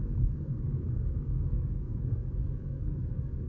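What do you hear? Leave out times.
Steady low rumble of a car driving slowly on a paved road, heard inside the cabin.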